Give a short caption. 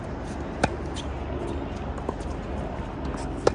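Tennis balls struck by racquets during a rally.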